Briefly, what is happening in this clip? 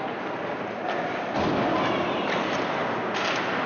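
Ice hockey play on the rink: a steady hiss of skates and arena noise.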